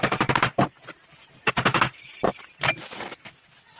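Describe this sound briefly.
Rapid clattering knocks of wood and tools being handled on a wooden workbench, in several bursts with quiet gaps between.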